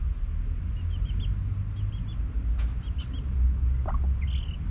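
Chickens calling: short high chirps in quick runs of three, then a brief rising call and a squawk near the end, over a steady low rumble. Two sharp clicks sound about three seconds in.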